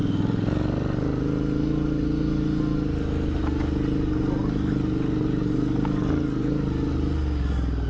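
Royal Enfield motorcycle engine running at a steady, even pace while riding, with no revving or gear changes.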